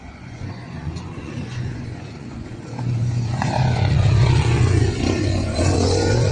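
Motorcycle taxi (three-wheeled mototaxi) engine approaching and passing close by, getting much louder about two and a half seconds in.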